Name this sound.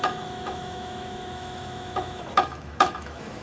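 hammer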